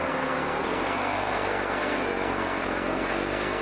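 A motor vehicle's engine running steadily, its pitch wavering slightly up and down.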